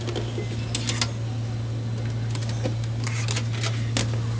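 Light clicks and short rattles of bench power-supply test leads and clips being handled, a cluster about a second in and more between about two and a half and four seconds in, over a steady low hum.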